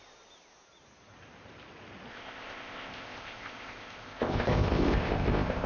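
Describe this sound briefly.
Rain falling, swelling from faint to steady.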